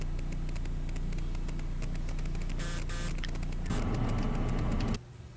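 Steady low electrical hum with a fine crackle, dropping away sharply about four and a half seconds in.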